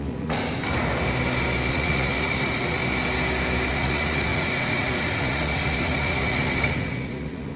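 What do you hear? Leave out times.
A large helical-cutterhead planer running, with a steady motor hum.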